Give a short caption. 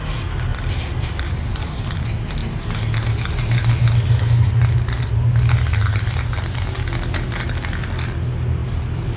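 Aerosol spray-paint can hissing as paint is sprayed onto a wall, in a run of short and longer bursts as the nozzle is pressed and released, over a steady low rumble.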